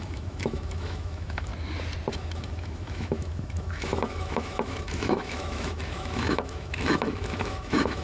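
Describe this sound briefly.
Knife slicing through a thick seared steak, the blade scraping and knocking on a wooden cutting board in bunches of short strokes, over a steady low hum.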